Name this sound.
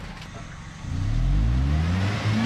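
car engine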